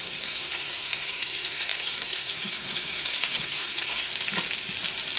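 Sliced peppers and red onions sizzling in a frying pan, a steady hiss full of fine crackles, with a couple of sharper pops near the end.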